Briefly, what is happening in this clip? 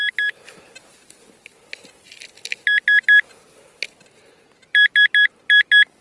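A metal detecting pinpointer probing a freshly dug hole beeps in bursts of fast pulsing tone, again and again through the latter half, with one short beep early on. Before the beeping, hands and a digging tool scrape and rustle through soil and grass.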